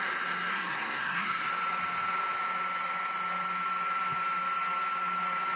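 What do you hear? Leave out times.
Radio-controlled scale Bell 206L helicopter flying close by: a steady high whine that grows louder as it comes near, with irregular low buffeting thumps over the first two-thirds.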